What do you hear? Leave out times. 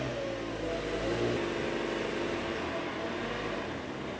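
Toyota SUV's engine running just after starting.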